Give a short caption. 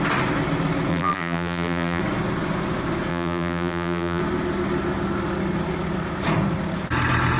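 Kubota tractor's diesel engine running steadily.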